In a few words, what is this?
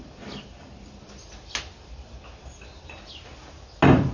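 tableware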